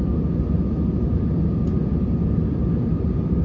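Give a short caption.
Steady low roar of a jet airliner's engines and rushing air, heard from inside the cabin at a window seat.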